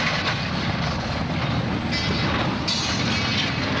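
Derailing freight train: an overturned covered hopper car is dragged along the track and ballast. It makes a continuous grinding, scraping noise, with two spells of higher-pitched screech about two and three seconds in.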